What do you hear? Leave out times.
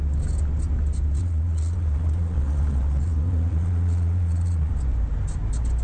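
Car engine and road noise heard inside a moving taxi's cabin.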